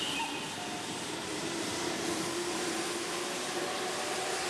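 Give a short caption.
Keihan 9000-series train (set 9004) pulling away from the platform, its VVVF inverter traction motors whining with a slow rise in pitch as it gathers speed, over steady wheel and running noise.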